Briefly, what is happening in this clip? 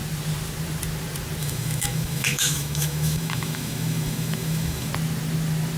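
Sharp clicks and taps of lipstick tubes, caps and a cherry-shaped lip balm case being opened and handled over a glass dish, a few at a time.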